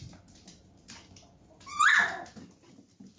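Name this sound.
dog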